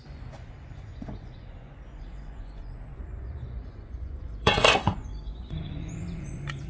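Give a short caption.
A metal spatula clinking and scraping against a metal cooking pot and a metal serving tray as cooked rice and lamb are dished out, in sharp single clinks.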